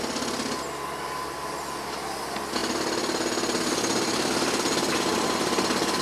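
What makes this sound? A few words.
machine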